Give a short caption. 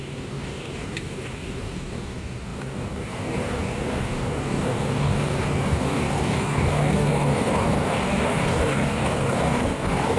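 Engines of a Toyota pickup and a following compact SUV pulling up a hill of loose rock, with tyres crunching and scrabbling over the stones.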